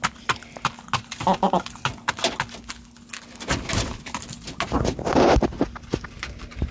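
Three hens pecking feed from a tray: a quick, irregular tapping of beaks. There is a short cluck a little under one and a half seconds in and a brief louder rustle about five seconds in.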